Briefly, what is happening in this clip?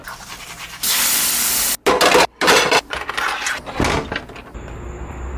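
A quick run of household sounds.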